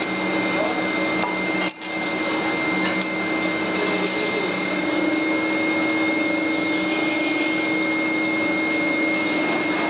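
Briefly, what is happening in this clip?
Metal tools tapping and clinking on a steel moulding flask as sand moulds are worked for casting.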